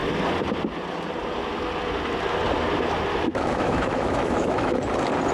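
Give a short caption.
Wind buffeting an exterior-mounted camera microphone over the road noise of a pickup truck driving a rough dirt trail, with a few sharp knocks from bumps.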